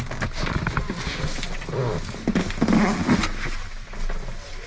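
A man clambering up and out through the hatch of a cramped two-person submarine: irregular knocks, bumps and scrapes of his body and shoes against the hull and fittings, with low grunts of effort in the middle.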